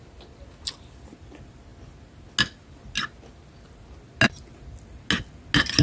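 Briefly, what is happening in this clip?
Metal spoon and fork clinking and scraping against a ceramic plate of food.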